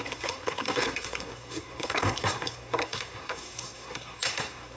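Kitchen handling noises: irregular light clicks and taps, a cluster of louder knocks a little past two seconds in, and one sharp click near the end.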